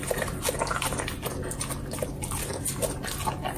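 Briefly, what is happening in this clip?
A Doberman crunching and chewing strips of raw carrot picked off a tile floor: a quick, irregular run of crisp crunches that goes on throughout.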